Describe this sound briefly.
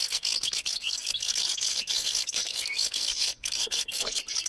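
European goldfinches twittering and singing.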